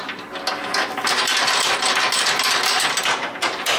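Hand ratchet clicking rapidly as the crimp nuts on the lower control arm pivot bolts are run down snug.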